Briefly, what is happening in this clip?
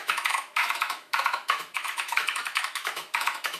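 Typing on a Shipadoo JK200 keyboard with clicky, tactile X Blue switches, knockoffs of Cherry MX Blues; the keystrokes are clicky and loud.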